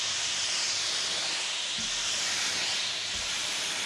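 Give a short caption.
Canister vacuum cleaner running, a steady high suction hiss over a low motor hum as the floor nozzle is pushed across a hardwood floor.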